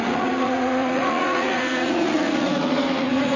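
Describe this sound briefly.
Several open-wheel autocross buggies racing on a dirt track, their engines revving high over one another. The pitches rise and fall as the cars accelerate and back off through the corner.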